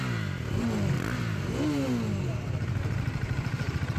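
KTM Duke 390's single-cylinder engine blipped three times, each rev falling quickly back, then settling into a steady idle.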